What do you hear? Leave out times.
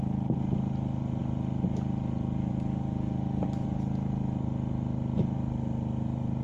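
Small engine running steadily at a constant speed, most likely the engine driving the pump that drains the fish pond. A few short sharp clicks sound over it.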